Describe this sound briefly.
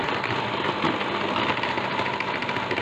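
Electric hand mixer running steadily at speed, its twin wire beaters whisking egg, sugar and oil in a bowl, beating the mixture until it is pale and frothy.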